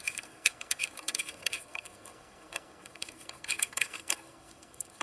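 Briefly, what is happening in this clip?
Irregular metallic clicks, clinks and rattles of a short coax cable and its metal connectors being handled and coiled, over a faint steady hum.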